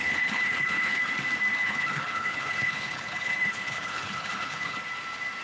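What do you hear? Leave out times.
H0-scale model freight train rolling past on the layout's track: a continuous light rumble and clatter of wagon wheels over rails and joints, with a steady high whine throughout.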